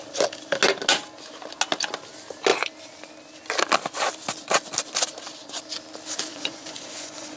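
Clicks, taps and knocks of a plastic motor-oil bottle being handled, in a cluster about half a second in and another around three and a half to four and a half seconds in, then thinning out, over a faint steady hum.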